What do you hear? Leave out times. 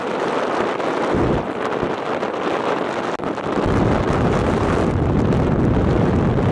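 Strong storm wind blowing hard across the microphone over a steady rushing hiss.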